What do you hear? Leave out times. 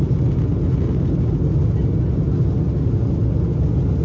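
Embraer E190's twin GE CF34 turbofans at takeoff power, heard from inside the cabin beside the wing: a loud, steady, deep rumble through the takeoff roll, lift-off and initial climb.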